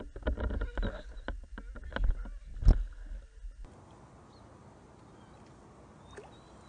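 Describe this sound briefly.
Water sloshing and splashing right against a camera mounted on a landing net held at the surface, with sharp knocks on the net frame.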